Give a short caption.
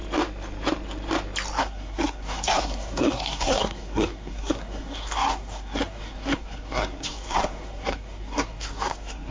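Person biting and chewing freezer frost and ice chunks: many crisp, irregular crunches.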